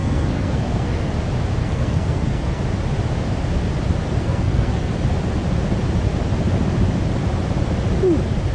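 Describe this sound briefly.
Steady low roar of distant falling water from Victoria Falls and the Zambezi gorge.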